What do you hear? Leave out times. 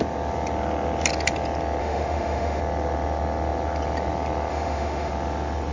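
A steady mechanical hum, with a few sharp clicks and knocks.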